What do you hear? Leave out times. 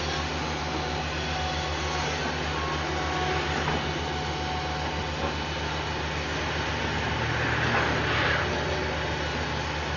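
Caterpillar crawler excavator's diesel engine running with a steady low hum as the bucket digs and scrapes through gravel.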